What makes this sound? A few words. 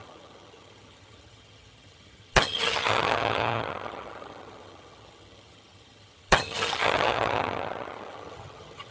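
gunshot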